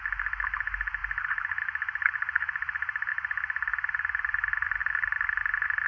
Kulionys, Lithuania, underwater
hydrophone. some low drone - probably from the wooden bridge vibrating in the wind...
Utenos apskritis, Lietuva, August 2019